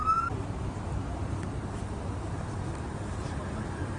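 A siren's wail sweeps upward and cuts off about half a second in, followed by a steady low rumble of vehicle and street noise.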